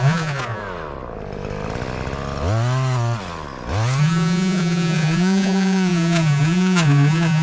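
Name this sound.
chainsaw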